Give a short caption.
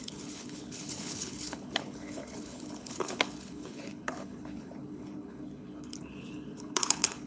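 Close-miked mouth sounds: irregular wet clicks and smacks of lips and tongue, over a steady low hum.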